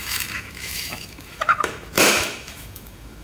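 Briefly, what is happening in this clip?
Hands handling small plastic toy containers: an irregular series of sharp clicks, snaps and rattles as they are opened, with short rustles of small items such as glitter and beads tipping into a glass dish.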